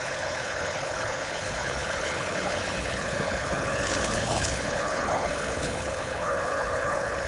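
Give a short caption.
Electric motors and gearboxes of a Huina 1593 RC excavator whining steadily as its arm and bucket work into gravel, with a few short clicks.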